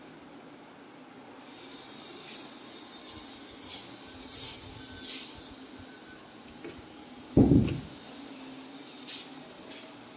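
A steel door with a lever handle being handled: light scraping and rustling, then one heavy thud about seven and a half seconds in.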